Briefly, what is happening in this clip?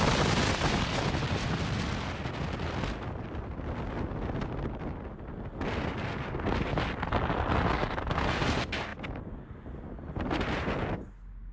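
Wind buffeting the phone's microphone in an open-top car on the move, over road and engine noise.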